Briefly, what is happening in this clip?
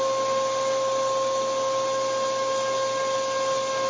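CNC milling machine's end mill cutting a pocket in a metal part: a steady high whine at one pitch over a constant hiss.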